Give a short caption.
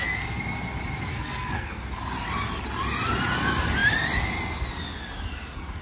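Electric motor whine from radio-controlled touring cars lapping a track, rising as they accelerate and falling as they brake into corners.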